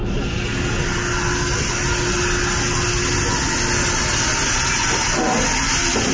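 Steady compressed-air hiss as the front nose gangway door of a 285-series Sunrise Express sleeper train opens ahead of coupling. The hiss starts just after the beginning, and two short, louder sounds come about five and six seconds in.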